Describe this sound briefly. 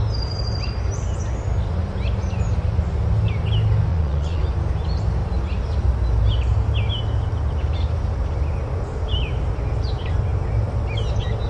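Wind buffeting the microphone with a steady low rumble, with small birds chirping in short bursts several times in the background.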